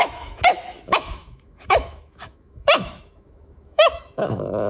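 Small Cavalier King Charles Spaniel giving about six short, sharp yapping barks. Near the end comes a steady, wavering sound that lasts about a second.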